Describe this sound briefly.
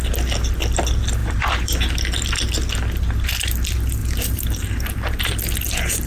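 Close-miked eating of black bean sauce noodles: wet slurping and chewing with frequent sharp mouth clicks, over a steady low hum.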